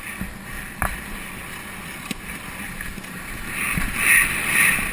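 Hoofbeats of a cantering polo pony thudding on turf under wind rushing over a rider-mounted action camera's microphone, with a sharp knock about a second in.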